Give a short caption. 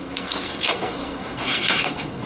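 Foam ink blending tool dabbing distress oxide ink through a plastic stencil onto watercolour paper.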